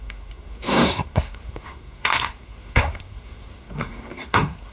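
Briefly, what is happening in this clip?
Close handling noise.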